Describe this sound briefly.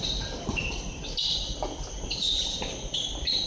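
Basketball game on an outdoor court: a ball bouncing with a few sharp thuds, among short high chirps and squeaks that come again and again.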